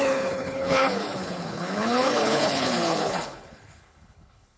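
Snowmobile engine revving hard, its pitch rising and falling with the throttle, then dropping away about three and a half seconds in, leaving only faint ticks.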